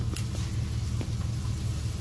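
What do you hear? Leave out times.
A steady low hum.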